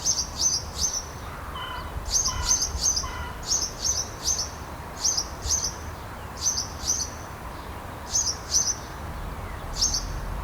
Swaythling, Southampton, UK - 056 Birds, phone signals, traffic